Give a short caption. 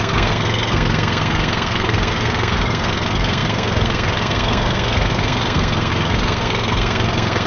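Motorboat engine running steadily at towing speed, close by, over a continuous rush of wake water.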